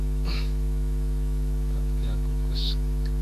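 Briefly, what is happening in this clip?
Steady low electrical mains hum.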